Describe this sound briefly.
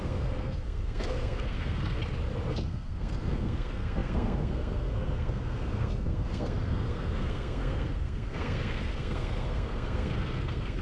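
Wind buffeting the microphone of a mountain bike descending a loose gravel trail at speed, over a steady rumble of tyres on the dirt. Frequent short knocks and rattles come from the bike over bumps.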